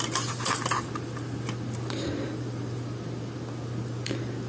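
A few light clicks and taps from handling a tape measure and a small plastic bike computer, clustered in the first second with one more near the end, over a faint steady hum.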